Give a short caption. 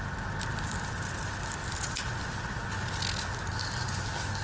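Garden shears snipping through ginger stalks.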